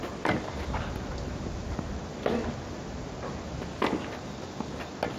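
Tennis ball struck by rackets in a rally on grass: four sharp hits, about one and a half to two seconds apart.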